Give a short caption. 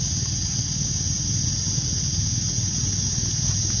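A steady, high-pitched insect chorus buzzing, swelling and fading in loudness.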